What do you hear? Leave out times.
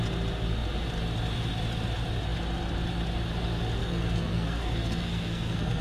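Cessna 172M's four-cylinder Lycoming O-320 engine and propeller droning steadily, heard from inside the cabin.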